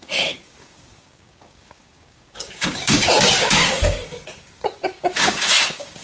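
A cat and a large dog squaring off: short, harsh animal noises, with a loud stretch about halfway through that ends in a low thud, and another burst near the end.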